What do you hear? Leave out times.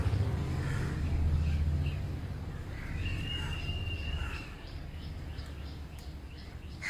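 Crows cawing.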